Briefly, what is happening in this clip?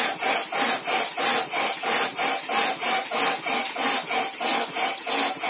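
Hand-operated floor pump worked in quick, even strokes, air rasping through it with each push and pull as it inflates a vinyl pool toy.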